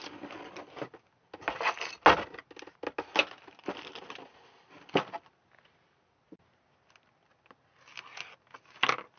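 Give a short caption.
Clear plastic bags crinkling and rustling as plastic model-kit parts inside them are handled, with a few sharp clicks.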